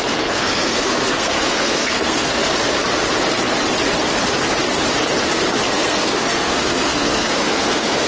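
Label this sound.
rain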